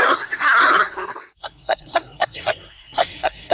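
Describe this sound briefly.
A run of different animal calls, one after another.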